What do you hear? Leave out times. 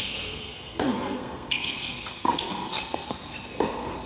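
Tennis rallies on a hard court.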